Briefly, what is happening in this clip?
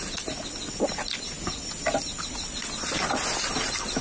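Close-up eating sounds: a man chewing pig trotter and rice by hand, with irregular lip smacks and wet mouth clicks, over a steady high-pitched background drone.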